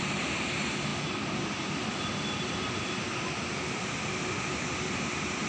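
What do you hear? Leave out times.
WAG-9 electric locomotive standing at the platform with its cooling blowers running: a loud, steady whirring roar with a faint high tone over it.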